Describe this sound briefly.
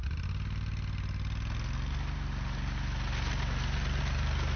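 Argo 6x6 amphibious ATV's engine running as it drives through mud, its pitch rising and falling with the throttle.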